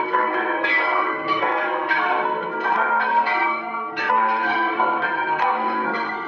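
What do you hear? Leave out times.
Church bells ringing a continuous peal.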